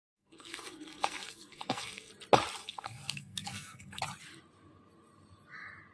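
Hand squeezing and mixing raw chicken pieces in a wet spice-and-herb marinade in a bowl: irregular squelching and smacking, with one sharp click about two and a half seconds in. It starts just after the opening and stops about four and a half seconds in.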